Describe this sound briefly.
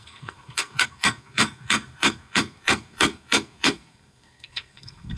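Bamboo stakes being knocked into a hard clay pit wall.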